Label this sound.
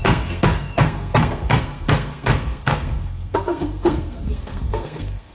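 knife chopping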